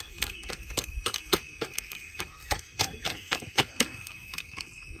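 Irregular sharp clicks and taps, several a second, over a faint steady high-pitched drone.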